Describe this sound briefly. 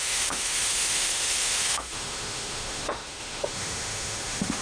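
Chopped onions sizzling as they fry in a large black round pan, stirred and scraped with a wooden spatula that knocks and scrapes on the metal again and again.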